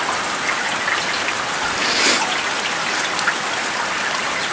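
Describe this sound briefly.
Steady rain falling, with many small drops pattering close by; it eases a little as it goes on.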